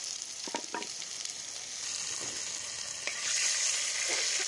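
Chopped seasoning, curry leaves and whole cumin seeds sizzling in hot oil in a metal pot, with a few short scrapes of a metal spoon stirring against the pot. The sizzle grows louder about three seconds in.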